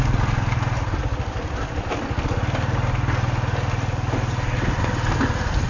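Small motorcycle engine running steadily at low speed, with a fast even pulse.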